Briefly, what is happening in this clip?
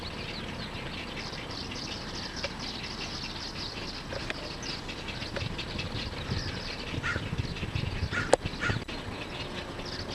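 Many short calls chattering at once from a colony of large white egrets nesting in treetops, a sound likened to chickens.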